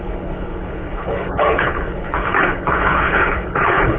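Small hand tools and parts being handled and set down on a wooden workbench: a few light knocks and clatters starting about one and a half seconds in, over a faint steady hum.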